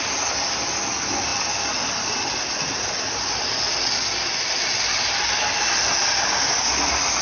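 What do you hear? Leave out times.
Model trains running around a table-top layout: a steady hissing running noise of motors and wheels on the track.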